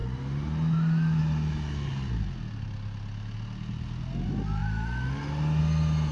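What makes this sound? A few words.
forklift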